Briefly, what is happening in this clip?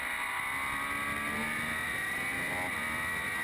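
Triumph Daytona 675's three-cylinder engine at racing speed, its pitch climbing as it accelerates through the gears and dropping sharply a few times as it shuts off and changes down for corners.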